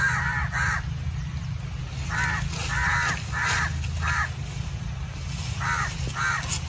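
Crows cawing in three bouts of a few harsh caws each, over a steady low rumble.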